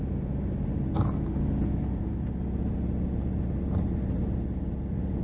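Motorhome on the road, heard from inside the cab: a steady engine and road drone, with three faint short clicks.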